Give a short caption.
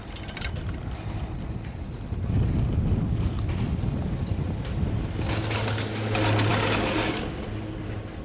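Riding a high-speed chairlift: wind on the microphone over the steady low hum of the running lift.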